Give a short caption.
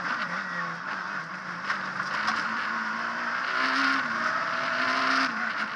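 Abarth Punto S2000 rally car heard from inside the cockpit at racing speed, its two-litre four-cylinder engine revving hard.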